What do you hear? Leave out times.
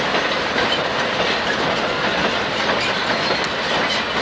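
A Class 58 diesel locomotive hauling a train of coal hopper wagons passes by.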